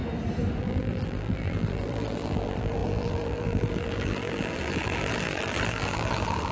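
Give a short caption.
City street traffic noise heard while riding an electric bike.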